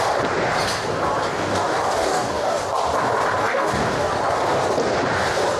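Tenpin bowling alley din: bowling balls rolling down the lanes in a steady rumble, with sharp clatters of pins being struck.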